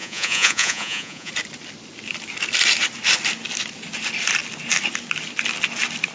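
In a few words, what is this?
paper tray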